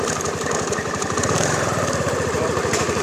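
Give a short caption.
Motorcycle ridden through town traffic: its engine running steadily under a low rumble of wind on a handlebar-mounted phone's microphone.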